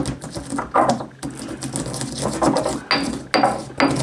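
Green peppercorns being crushed with a pestle in a heavy mortar: a run of grinding, crunching strokes, with three sharp knocks of pestle on mortar near the end that ring briefly.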